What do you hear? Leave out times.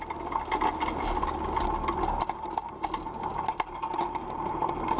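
John Deere 3050 tractor's diesel engine running steadily while it pulls a rotary rake.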